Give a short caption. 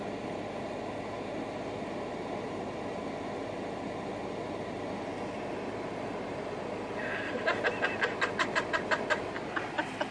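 Steady hum of a running car heard from inside its cabin.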